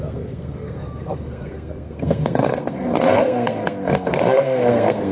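1972 Suzuki T500 Titan's 493cc two-stroke parallel twin catching about two seconds in, then revved unevenly on the throttle just after start-up.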